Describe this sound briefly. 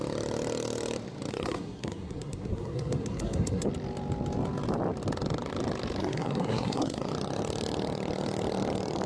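Small racing boat engines running at high revs.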